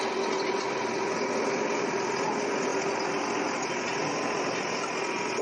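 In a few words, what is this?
hydraulic press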